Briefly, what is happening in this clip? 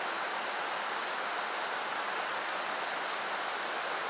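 Shallow creek water flowing over a rocky riffle: a steady, even rush.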